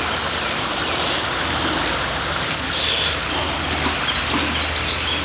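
Creek water running steadily over rocks.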